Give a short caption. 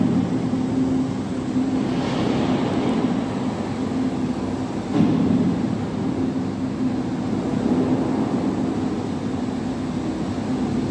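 Immersive exhibit show soundtrack played through the room's speakers: a loud, steady rumbling soundscape over a low hum, swelling briefly a few times.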